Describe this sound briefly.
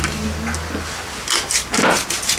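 Salt being added from a small glass seasoning jar over a pan of raw vegetables: a run of irregular light clicks and crunches.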